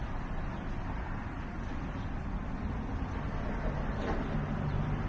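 Wind buffeting the microphone, an uneven low rush. A low steady hum comes in about four seconds in.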